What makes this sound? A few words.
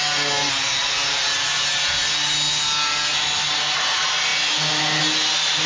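angle grinder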